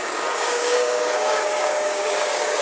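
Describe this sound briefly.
A motor droning steadily in the background, its pitch wavering a little.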